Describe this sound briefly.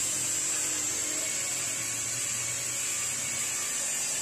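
Corded angle grinder running steadily with a high whine, its disc grinding the edge of a plastic undertail panel to trim it to fit.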